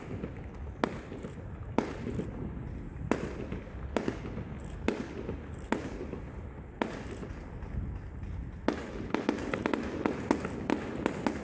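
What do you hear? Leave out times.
Aerial fireworks bursting overhead.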